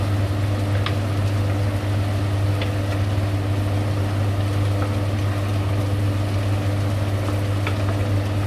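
Pot of vegetables simmering in a little water while a wooden spoon stirs them, with a few light clicks of the spoon against the pot, over a steady low hum.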